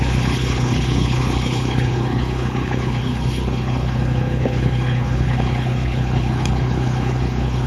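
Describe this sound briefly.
Engine of a hydraulic power unit running steadily at constant speed, driving a 100-ton hydraulic track pin press as it pushes a link pin out of an excavator track.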